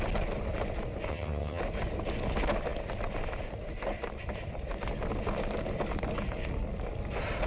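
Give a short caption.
Mountain bike riding fast down a dirt trail: knobby tyres rumbling over the ground and the bike rattling over bumps, with wind buffeting the microphone.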